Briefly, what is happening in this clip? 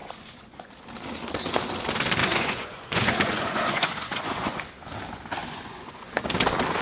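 Downhill mountain bikes passing close one after another on a wet, rooty dirt track: tyres tearing through mud and over roots, with rattling chain and clattering suspension, rising and falling as each rider goes by, about five passes.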